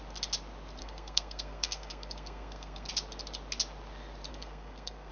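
Typing on a computer keyboard: irregular keystrokes, some single and some in quick little runs, with short pauses between.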